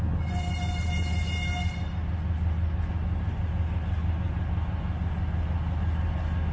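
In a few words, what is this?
diesel locomotive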